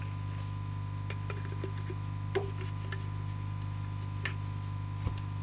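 Scattered light clicks and taps of hard plastic being handled: the Stihl MS 170 chainsaw's detached fuel-tank housing turned over in gloved hands while the fuel filter is worked loose. Under it runs a steady low hum with a faint thin tone.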